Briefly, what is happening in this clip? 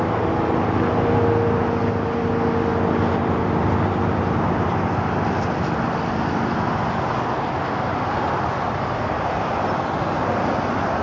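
Steady road traffic noise from a busy highway.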